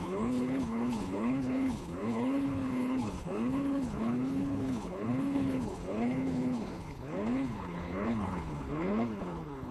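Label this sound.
snowmobile engine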